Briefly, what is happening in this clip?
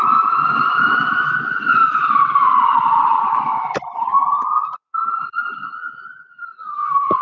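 Recorded ambulance siren played back from a video, wailing in slow rising and falling sweeps.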